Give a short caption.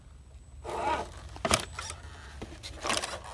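Radio-controlled scale crawler truck working its way over loose dirt and rock.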